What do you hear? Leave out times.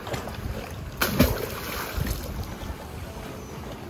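A person jumping feet-first off a jet ski into the sea.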